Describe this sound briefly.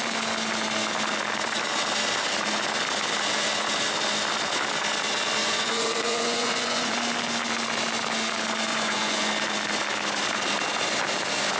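Honda CBR600RR's inline-four engine running under way.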